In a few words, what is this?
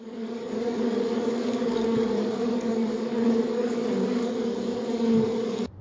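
bees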